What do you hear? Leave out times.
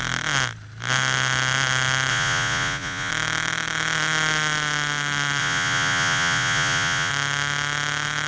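Ducati 998's L-twin engine running steadily on the road, its pitch drifting gently up and down.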